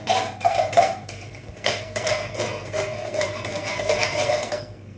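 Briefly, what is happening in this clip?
Metal spoon knocking and scraping against a container of hot soup as the last of it is spooned out into bowls: two or three knocks early.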